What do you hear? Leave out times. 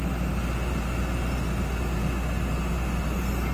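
2009 Hyundai R170W-7A wheeled excavator's diesel engine running under hydraulic load as the boom, arm and bucket are worked and the upper structure slews, a steady low drone.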